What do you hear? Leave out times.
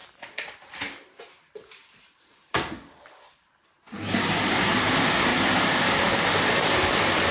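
Bosch BGS21X320 bagless canister vacuum cleaner running at full suction, with sharp clattering as Lego pieces rattle up the nozzle and hose.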